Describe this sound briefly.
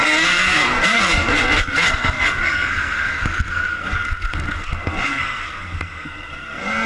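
KTM 85 SX's 85 cc single-cylinder two-stroke engine under hard riding, its pitch climbing and dropping again and again as it revs out in bursts and eases off between them.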